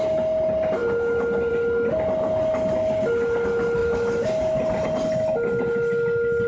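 Railway level-crossing warning alarm sounding its two-tone signal, a low and a high tone taking turns about once a second. Under it, a passenger train rushes past over the crossing, its last carriage clearing about four seconds in.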